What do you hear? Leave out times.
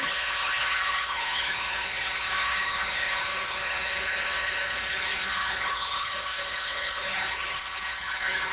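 Small handheld electric air blower running with a steady whirring whine, blowing out wet acrylic paint.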